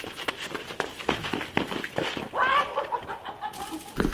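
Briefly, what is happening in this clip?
Frightened shouts and cries from people fleeing.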